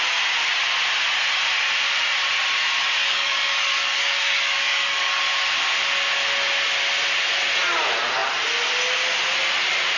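Biscuit (plate) joiner's electric motor running at full speed, a loud steady whine with hiss. About eight seconds in, its pitch drops sharply and climbs back.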